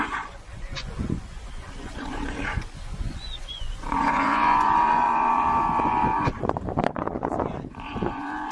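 Cape buffalo bellowing in distress while a lioness bites its muzzle: three drawn-out moaning calls, a short one at the start, a long one about halfway through and another near the end. Short crackling noises come between the last two.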